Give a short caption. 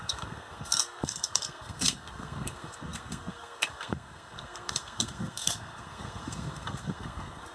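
Close-miked eating of boiled king crab and lobster.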